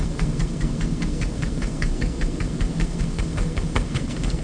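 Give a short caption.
Flat paintbrush dabbing paint onto a small canvas.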